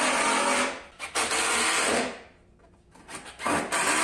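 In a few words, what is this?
power drill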